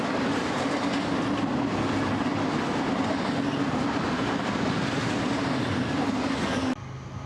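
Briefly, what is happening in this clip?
Intermodal freight train of trailers and double-stacked containers on well cars rolling past close by: a steady rumble and clatter of wheels on rail.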